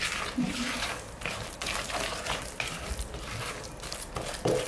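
A spatula stirring thick cocoa cookie batter in a glass bowl: repeated soft scraping strokes against the glass and through the dough.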